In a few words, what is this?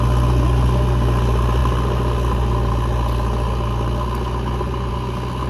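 backhoe engine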